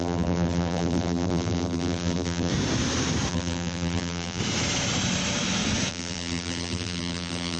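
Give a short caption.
Diesel engines of a DB Class 612 tilting diesel multiple unit running under power as it pulls away.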